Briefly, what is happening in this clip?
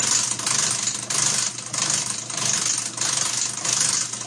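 Atlas horizontal milling machine running, its disc cutter taking the final 0.025 in pass through the slot in a stainless steel piston valve. A steady machine hum and high cutting hiss.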